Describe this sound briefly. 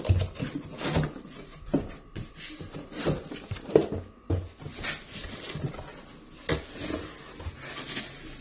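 Cardboard box being opened by hand: irregular rustles, scrapes and knocks of the flaps and the packing inside.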